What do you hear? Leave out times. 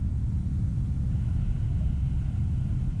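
Wind buffeting the microphone: a loud, steady low noise with no pitch.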